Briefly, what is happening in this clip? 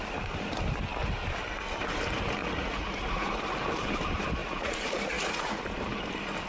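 Mountain bike rolling fast down a loose, rocky trail: wind rumbling on the microphone together with tyre noise on gravel and stones, and frequent clatters and knocks as the bike hits rocks.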